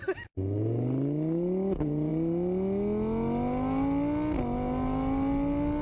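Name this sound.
scooter engine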